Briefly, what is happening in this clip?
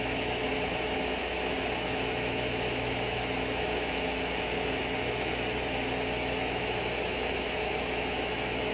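Steady electrical hum with a faint hiss and no other sound. The streamed film's audio has stopped while its picture stays frozen, typical of progressive-download playback stalling.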